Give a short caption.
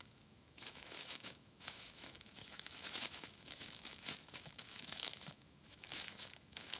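Plastic wrapper of a pack of Always Sensitive sanitary pads being torn open and rustled by hand.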